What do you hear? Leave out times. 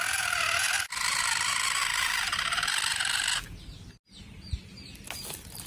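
Toy RC truck's small electric motor and gearbox whining as it drives loaded through sand, the pitch wavering as the load changes.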